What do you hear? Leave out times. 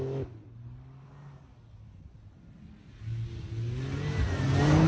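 Alfa Romeo Stelvio engine revving as the SUV accelerates on snow, its pitch rising and falling.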